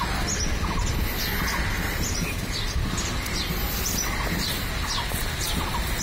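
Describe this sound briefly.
Birds calling in the background: one bird gives a short low call over and over, while others add thin high chirps.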